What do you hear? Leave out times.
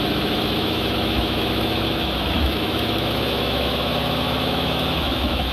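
Continental R975 C1 nine-cylinder radial engine running on a test stand, its pitch rising and falling several times as it is throttled up and back down.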